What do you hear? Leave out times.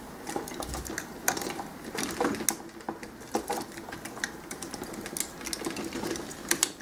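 Irregular clicks, snaps and light knocks of a Transformers Masterpiece Optimus Prime toy figure's jointed parts being turned, folded and pushed into place by hand.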